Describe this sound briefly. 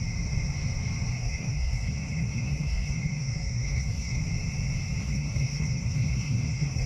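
Steady chorus of night-singing insects, a continuous high-pitched drone at two pitches.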